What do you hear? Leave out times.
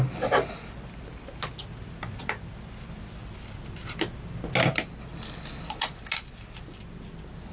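Close-up paper handling: a paper sticker being peeled from its backing and handled over a journal page, giving light crinkles and scattered sharp taps and clicks.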